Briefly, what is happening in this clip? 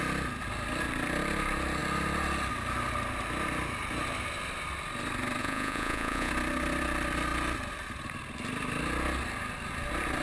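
Dirt bike engine heard from a helmet-mounted camera, revving up and easing off with the throttle over and over. Wind rush runs under it, with a few sharp knocks and rattles from the rough trail.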